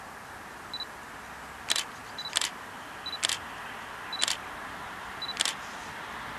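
A camera's autofocus beep followed each time by a shutter click, repeated about five times at irregular intervals of roughly a second. Underneath is a steady low rumble that slowly grows louder as a distant freight train approaches.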